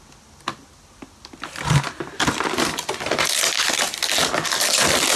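Cardboard packaging and plastic wrapping being handled: a thump about one and a half seconds in, then a run of crinkling and crackling.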